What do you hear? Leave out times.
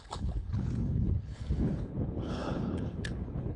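Wind gusting over the microphone in loud low surges, over water lapping at a bass boat's hull, with scattered small clicks in between.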